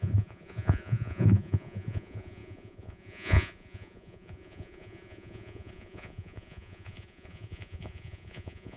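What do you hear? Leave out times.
A few sharp cracks and knocks from a finished wall as two-part pour foam expands and cures inside the stud cavity.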